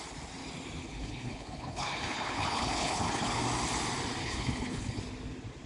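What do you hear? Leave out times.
Two vehicles drive one after the other through deep floodwater on a road. Their tyres throw up a rushing splash of spray over a low engine hum.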